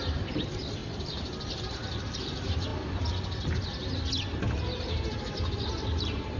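Small birds chirping now and then, in short falling chirps, over a low steady outdoor rumble; a single sharp click a little past the middle.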